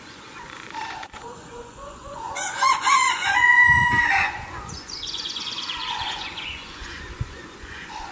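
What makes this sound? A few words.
rooster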